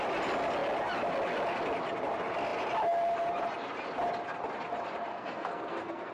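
Narrow-gauge sugar-cane train of empty open wagons rolling along with a diesel shunting locomotive, wheels clattering on the rails with a thin steady squeal of wheel on rail. The locomotive passes about three seconds in, and the sound then slowly fades as the train moves off.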